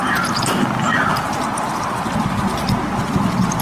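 Canada goose pecking at bare dry dirt close by: a scatter of small clicks and ticks from its bill on the ground. Two short, high, falling chirps come within the first second or so.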